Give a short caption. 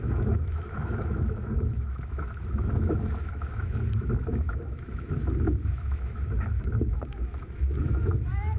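Wind buffeting the microphone on a rowing boat under way, over the rush and splash of water as the crew rows.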